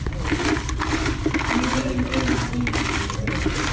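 Paper raffle tickets rustling and crinkling as a hand stirs them around in a plastic bucket, in quick irregular bursts.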